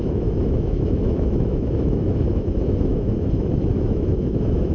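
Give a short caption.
Car driving at highway speed around a track: a steady, loud low rumble of engine, tyre and wind noise.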